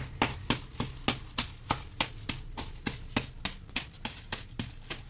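Lumps of jaggery in a plastic bag being pounded against a stone floor with a hand-held stone: a steady run of sharp knocks, about three a second, breaking the jaggery into small pieces.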